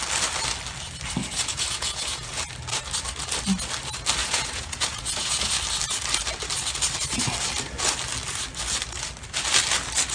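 Charcoal pencil scratching across tissue paper while tracing an outline, with the tissue crinkling and rustling under the hands; faint.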